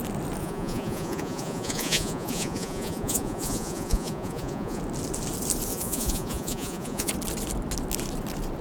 Danby Road Ithaca, NY, USA - Scraping bark off a tree
I went for a walk in the Ithaca College Natural Lands and recorded myself scraping bark off of a tree. Recorded on a mix pre-6 with a shotgun microphone. Very windy day with almost a foot of snow on the ground for some parts of the walk.